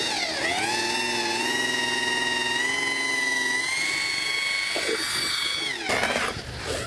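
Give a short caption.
Electric drill with a paddle mixer stirring concrete in a plastic bucket, its motor whine steady but dipping briefly in pitch as the load changes.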